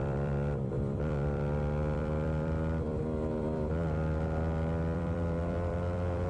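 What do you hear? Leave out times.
Yamaha R15 V3's single-cylinder engine through a loud SC Project aftermarket exhaust, accelerating hard on the road with short breaks in the note at the gear changes.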